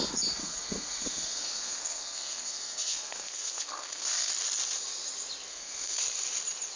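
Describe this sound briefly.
Outdoor ambience.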